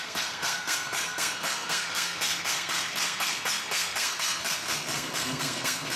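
Steel thali plates being beaten in a fast, steady clanging rhythm of about four strikes a second, over a constant background of more metallic banging.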